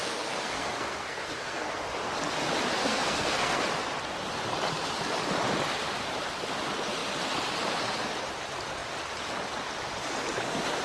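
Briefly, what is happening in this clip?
Small Black Sea waves breaking and washing up over a shell-strewn beach.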